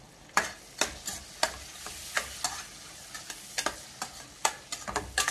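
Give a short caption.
A steel ladle scrapes and knocks against a stainless-steel kadhai, stirring spiced onion-tomato masala as it fries in oil.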